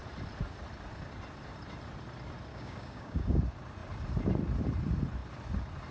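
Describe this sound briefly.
Outdoor ambience with irregular heavy low rumbles near emergency vehicles.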